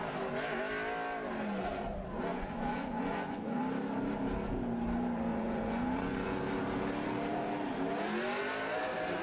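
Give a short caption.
Ford Mustang V8 drift car's engine revving hard, the revs swinging up and down over and over through the drift, with screeching from the spinning rear tyres.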